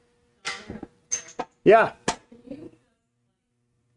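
Brief, quiet speech: a short "yeah" and a few murmured words, with silent gaps between them.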